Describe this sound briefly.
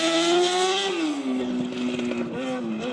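Micro sprint car's engine lapping, loud throughout. Its pitch climbs as it accelerates.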